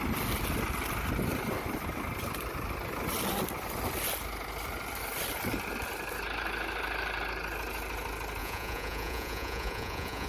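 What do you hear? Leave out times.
Iseki tractor's diesel engine running steadily while it tows a sugarcane truck stuck in mud.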